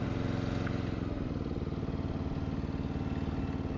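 Riding lawn mower's engine running steadily with the hood open, its note shifting once about one and a half seconds in. It smokes a little, which the owner takes as a sign that it burns some oil.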